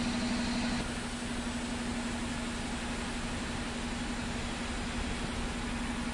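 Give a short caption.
Vertical band sawmill running steadily with a constant hum while its blade saws a large jackfruit-wood beam.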